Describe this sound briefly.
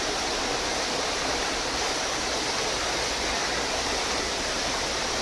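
Steady rush of pumped water pouring up the ramp of an indoor sheet-wave surf simulator.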